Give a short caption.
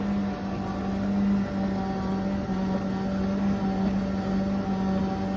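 Plastic corrugated-pipe production line running, with the corrugator's mould blocks forming white washing-machine drain pipe. It gives a steady machine hum with one strong low tone and fainter higher tones, over a constant mechanical whir.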